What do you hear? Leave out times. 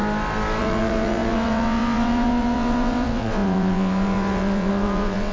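Toyota MR2 race car's engine heard from inside the cabin, pulling hard on track.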